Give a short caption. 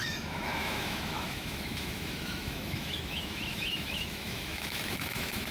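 Caged hill myna flapping its wings and shifting about in a wire cage.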